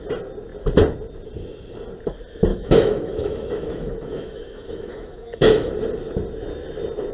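Four sharp knocks and thuds from firefighting work on a fire-damaged roof: one about a second in, two close together near the three-second mark, and a last one past five and a half seconds, over a steady low background noise.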